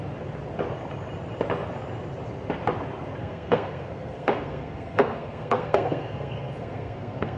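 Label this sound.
bangs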